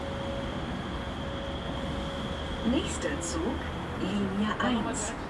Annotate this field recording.
Stimmen, Schritte, Ampelklacken (für Blinde), Straßenbahntüren warnen piepend vor dem Schließen, in der Umgebung Busse und Autos. Voices, footsteps, lights clack (for the blind), tram doors warn bleeping before closing, around buses and cars.